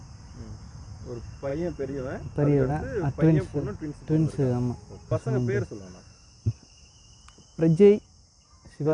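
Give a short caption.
Steady high-pitched chorus of insects, heard under a man's voice talking in short stretches.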